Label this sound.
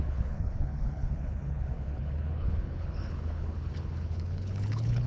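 motor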